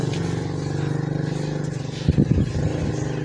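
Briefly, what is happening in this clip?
A motor vehicle's engine running as it passes.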